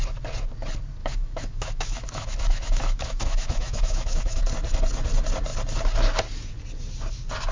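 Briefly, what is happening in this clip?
Small paintbrush dabbing and stroking watercolour onto a paper journal page in many short, quick strokes.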